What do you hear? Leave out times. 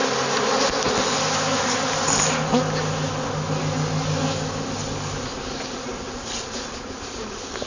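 Honeybees buzzing in a dense cloud at a hive entrance: a steady hum with several brief, louder buzzes.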